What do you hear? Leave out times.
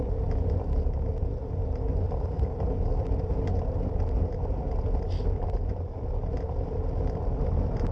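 Steady riding noise from a moving bicycle: tyres rumbling on a paved trail, with wind buffeting the handlebar-mounted camera's microphone.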